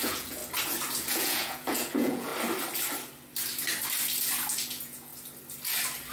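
Water splashing and sloshing in irregular bursts around a plastic bucket while a tiled bathroom is washed, with a sharp knock about two seconds in.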